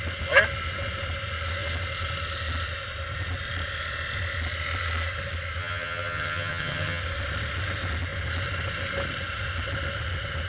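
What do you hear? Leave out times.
Honda 300 single-cylinder motorcycle engine running steadily while cruising, with wind rushing over the microphone.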